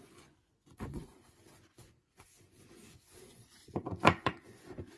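Large glossy postcards being handled and shuffled: soft rustling and sliding of card stock, then a quick run of sharp snaps and taps of the card edges about four seconds in.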